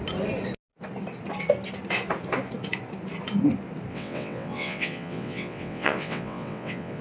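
Scattered light clinks and taps of a spoon and other tableware against bowls and plates during a meal. The sound cuts out completely for a moment about half a second in.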